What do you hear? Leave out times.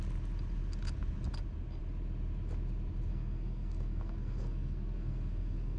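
Mini excavator engine idling steadily.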